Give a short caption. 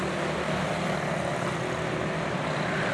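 Several quarter midget race cars with Briggs & Stratton Animal single-cylinder engines racing together, making a steady, overlapping engine drone.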